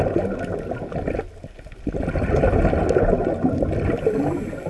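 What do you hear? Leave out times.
Underwater recording of a diver's exhaled bubbles.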